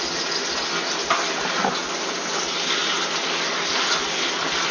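Bacon frying in a skillet on the stove: a steady, faint sizzle with a couple of small pops about one and two seconds in.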